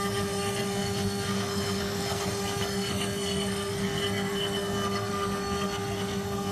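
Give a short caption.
CNC router spindle running steadily on a rotary-axis job, its bit carving a turning wooden baluster: a constant spindle whine over the rasp of the cut.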